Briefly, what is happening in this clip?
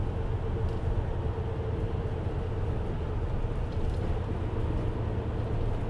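Steady rumble of a coach's engine and road noise, heard from inside the passenger cabin.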